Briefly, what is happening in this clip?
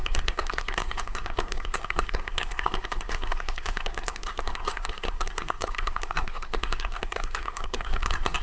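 Fast, continuous typing on a Womier WK61 60% mechanical keyboard with lubed Outemu red linear switches, PBT pudding keycaps and a steel plate with tape mod and foam dampening.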